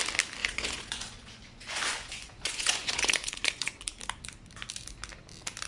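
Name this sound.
plastic bag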